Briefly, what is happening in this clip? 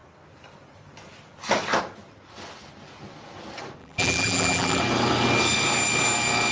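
A few knocks of wooden parts being handled.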